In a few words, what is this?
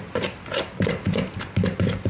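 spoon stirring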